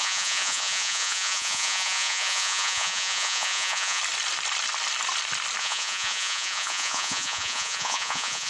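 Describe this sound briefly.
A whole chicken deep-frying in hot oil in a wok: a steady, loud sizzle with a few pops, as a spatula turns the bird in the pan.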